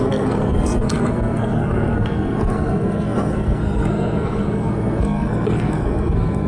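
Steady low rumble of wind on the microphone over open water, with a few light clicks and taps from handling the fishing rod and a small landed fish.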